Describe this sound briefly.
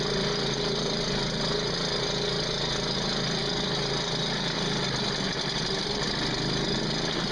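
Vintage British Seagull 102 outboard motor, a single-cylinder two-stroke, running steadily in a test barrel with its propeller churning the water.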